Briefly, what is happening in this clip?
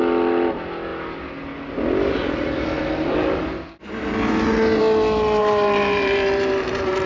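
Historic 1960s–70s endurance racing car engines at full throttle.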